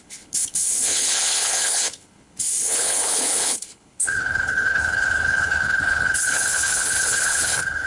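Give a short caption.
Airbrush spraying in short bursts of hiss as the trigger is pressed and released.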